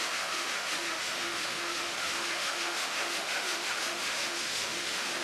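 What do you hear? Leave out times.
High-velocity pet dryer blasting air through a hose nozzle into a large dog's thick plush coat: a steady rushing hiss of air over a constant faint hum.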